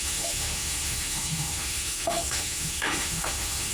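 Fish frying in a pan of hot oil, a steady sizzle, with a few sharp knocks from about two seconds in as peeled potatoes are put into a stainless steel pot, the loudest near the end.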